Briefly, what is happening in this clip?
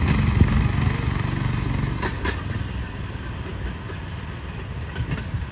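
Railway motor trolley's engine running as it pulls away along the track, its low rumble fading steadily.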